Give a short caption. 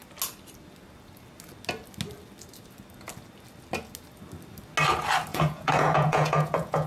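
Metal spoons scraping and clinking against metal cooking pots, a bowl and a colander in irregular clatters.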